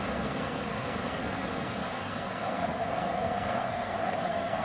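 Park fountain's many water jets splashing into the basin: a steady rush of falling water. A steady hum joins about halfway through.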